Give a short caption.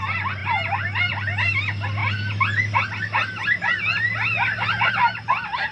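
A chorus of coyotes yipping and howling, many voices overlapping in fast, wavering, rising-and-falling calls.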